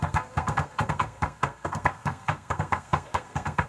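Percussion playing a fast, even beat, about five strikes a second, each with a low thud and a sharp crack.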